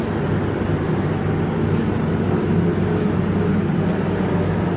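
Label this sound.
machine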